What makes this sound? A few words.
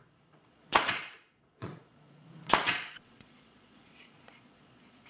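wood impacts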